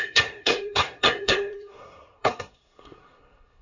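A mallet striking a steel bracket of a metal modular shelving unit to seat it on the uprights. About six quick strikes come in the first second and a half, each leaving a short metallic ring, then two more strikes a moment later.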